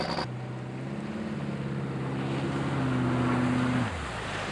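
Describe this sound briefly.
A heavy diesel truck engine running hard and revving.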